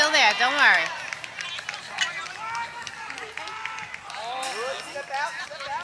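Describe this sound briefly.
Several voices shouting and calling out across a ballfield, some of them high-pitched, with no clear words.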